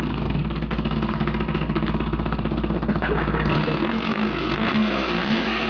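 A man imitating a two-stroke dirt bike engine with his mouth: a fast, even buzzing idle, then rising and falling revs from about two and a half seconds in.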